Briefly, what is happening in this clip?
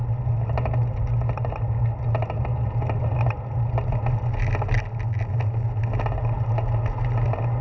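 Bicycle riding, heard through a handlebar-mounted camera.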